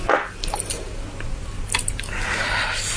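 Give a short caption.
Crisp lettuce leaf rustling and crinkling as it is handled close to a clip-on microphone, with a few light clicks and taps.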